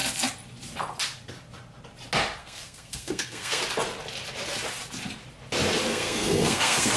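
Large cardboard box being opened and handled, with knocks and rubbing from the flat-pack desk panels inside. About five and a half seconds in, a louder, longer scraping as the panels slide out of the box.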